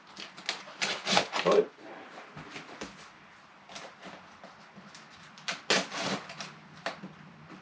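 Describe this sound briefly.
Knife cutting through the packing tape and cardboard of a shipping box.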